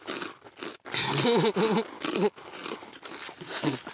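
A man's wordless, wavering drawn-out vocal cry or groan about a second in, amid crunching and rustling from dry stems and brush.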